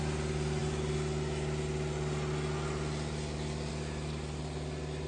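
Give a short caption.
Mitsubishi 2650 tractor's diesel engine idling steadily.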